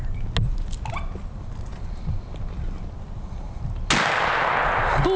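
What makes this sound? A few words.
shotgun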